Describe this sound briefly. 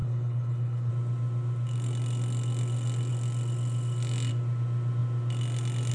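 Metal lathe running with a steady hum while a hand file is held against the spinning aluminium workpiece to knock off its corners.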